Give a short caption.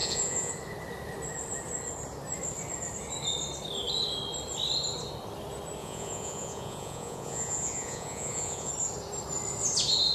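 Many birds chirping and calling: short whistled notes that rise and fall, scattered throughout over a soft steady background hiss.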